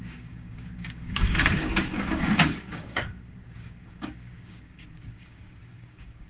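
A white closet door being opened by hand: a couple of seconds of clicking and rubbing as it swings open, then a few light knocks.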